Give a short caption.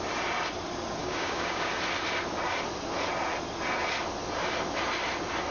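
Gravity-feed airbrush spraying translucent lure paint.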